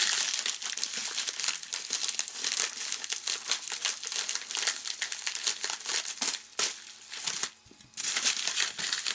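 A USPS plastic mailer bag crinkling and rustling as it is handled and opened, with a short lull about three-quarters of the way through.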